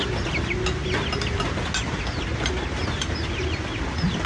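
Chickens peeping: a steady run of short, high, falling peeps over an even hiss, with a single sharp click about two seconds in.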